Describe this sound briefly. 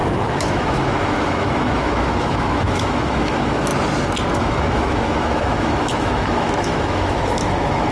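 Two people eating rice and curry by hand: scattered wet mouth smacks, chewing clicks and the squish of rice being mixed on steel plates. Under them runs a steady background noise with a faint hum.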